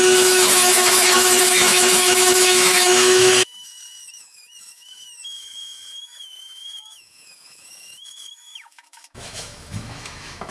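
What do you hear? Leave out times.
A handheld rotary tool runs at high, steady speed against the steel underside of a 1965 Nylint Bronco toy.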